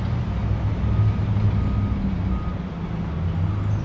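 Steady low rumble of a heavy motor vehicle engine, like a truck, with a few faint short high beeps in the first half.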